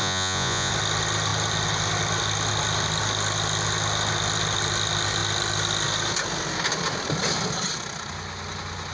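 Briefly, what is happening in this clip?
Diesel engines of a Swaraj 855 and a Sonalika 35 tractor running hard under full load as they strain against each other in a tractor tug-of-war.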